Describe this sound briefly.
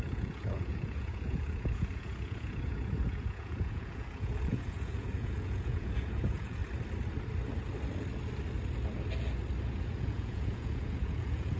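Low, steady rumble of tractor engines working across the field, with wind buffeting the microphone.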